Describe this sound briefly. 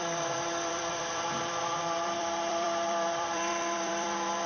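CNC router spindle running steadily with a whine while its bit cuts into stone, on a Torchmate RouterMate table.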